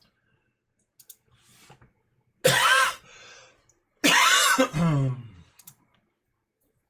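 A man coughs twice: a short, sharp cough about three seconds in, then a longer, heavier cough that runs into throat clearing just after four seconds. A few faint mouse clicks fall between.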